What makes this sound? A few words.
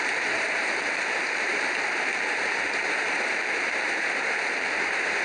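applause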